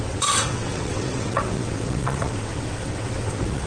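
A steel soup ladle clinks sharply against a stainless-steel pot as it is set back in, followed by a few lighter clicks of chopsticks against a ceramic rice bowl, over a steady low hum.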